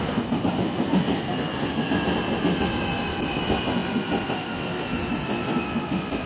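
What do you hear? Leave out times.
Nankai 9000 series electric train pulling into the platform, wheels rumbling on the rails. Several whining motor tones glide steadily down in pitch as it brakes.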